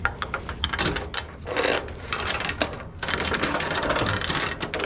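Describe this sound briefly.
Steel securement chain clanking and rattling, link on link, as it is pulled and dragged across a flatbed trailer's wooden deck.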